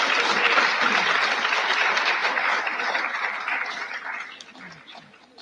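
Audience applauding, a dense spread of clapping that stays strong for about four seconds and then dies away.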